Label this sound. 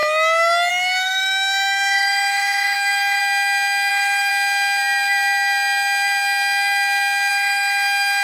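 siren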